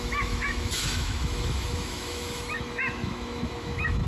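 Class 195 diesel multiple unit standing at the platform with a steady engine hum. Over it come short, high animal calls in pairs and threes, and there is one sharp knock about a second in.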